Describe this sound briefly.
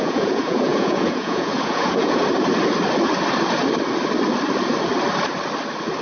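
Steady rushing and splashing of water along the hull of a moving boat.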